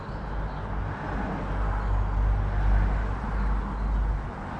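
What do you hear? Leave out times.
A vehicle passing at a distance.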